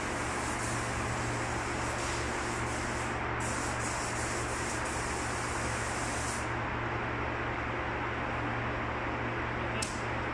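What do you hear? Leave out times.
Gravity-feed spray gun hissing as it sprays primer, over the steady drone of the paint booth's ventilation fans.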